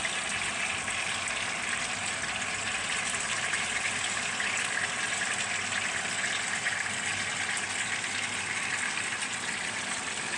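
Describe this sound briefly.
Whole tilapia frying in hot oil in a wok, with a steady sizzle.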